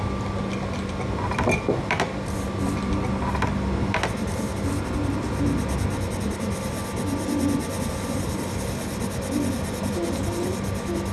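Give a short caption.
Coloured pencil shading on paper: a steady scratchy rubbing.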